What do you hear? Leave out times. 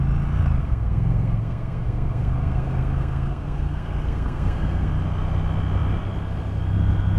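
Triumph Thruxton R's 1200 cc parallel-twin engine riding on the open road.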